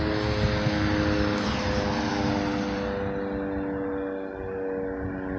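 Sentry 3V8 outdoor warning siren sounding during a test: a steady wail of several tones at once, holding its pitch and getting slowly a little quieter.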